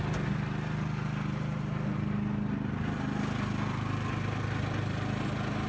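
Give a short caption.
Honda GX270 single-cylinder engine on a concrete mixer running steadily at a constant speed.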